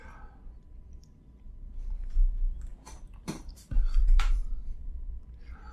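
Stylus tapping and clicking on an iPad's glass screen while drawing: a few sharp clicks in the middle, the loudest about three to four seconds in, with low dull bumps beside them.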